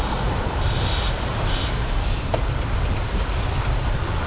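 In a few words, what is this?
traffic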